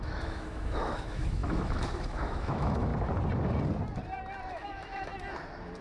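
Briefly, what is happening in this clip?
Commençal Meta SX downhill mountain bike ridden fast down an urban course, its tyres, chain and suspension clattering over pavement, cobbles and stairs against steady rushing wind noise.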